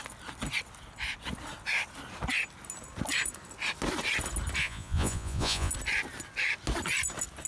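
Schipperke dog making short, high whimpers and yips over and over as it plays with a large ball, several within a second at times.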